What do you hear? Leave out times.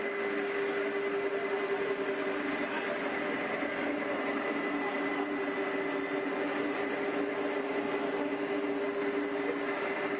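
Gigantic Genie four-headed, counter-rotating 42-inch concrete floor grinder running steadily on concrete: a constant machine drone with a steady tone over an even grinding hiss.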